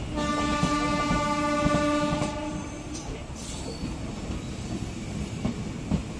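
Train horn sounding one steady note for about three seconds, over the rumble and clatter of train wheels on the rails.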